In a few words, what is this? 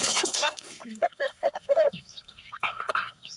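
francolin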